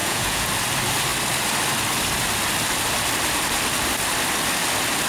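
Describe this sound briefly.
Floor fountain's many small water jets splashing onto paving: a steady hiss of falling water with a low rumble underneath.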